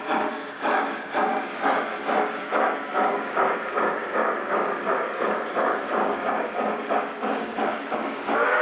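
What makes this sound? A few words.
model train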